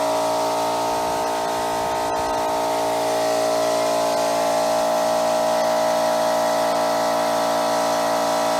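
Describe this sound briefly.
Homemade propane micro jet engine (a turbocharged blow-torch driven by a high-velocity air jet) running: a loud steady rushing jet noise with several whistling tones.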